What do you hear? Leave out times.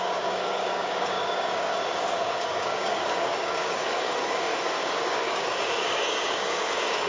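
A lashup of GE diesel freight locomotives (a B40-8W, a C40-8 and an ES44AC GEVO) rolling past close by: engines running with a steady whine and wheels clacking over the rails.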